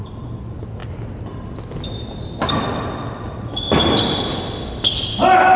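Badminton rackets striking a shuttlecock in a rally: three sharp hits with a high, ringing ping, echoing in a large hall, after a few lighter ticks. Near the end comes a held, pitched sound.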